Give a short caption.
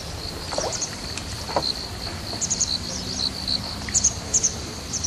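Insects chirping in a steady, rapid pulsing trill.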